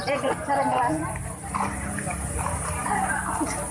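Several people talking indistinctly in the background, with no single clear voice.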